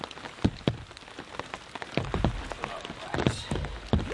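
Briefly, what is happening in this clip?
Light rain falling.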